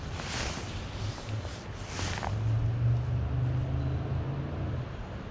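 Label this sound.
wind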